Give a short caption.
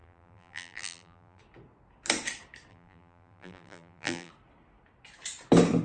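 Utility knife cutting the solid rubber tyre of an aluminium scooter wheel: a handful of short, separate cutting and scraping sounds.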